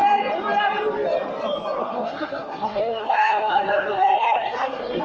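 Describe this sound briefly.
A congregation praying aloud at once, many voices overlapping without a single leading voice.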